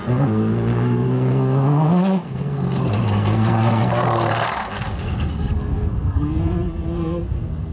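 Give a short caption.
Desert race vehicles' engines revving hard as they pass over a jump, the engine pitch rising and falling with the throttle.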